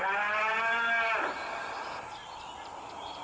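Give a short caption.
Cattle mooing.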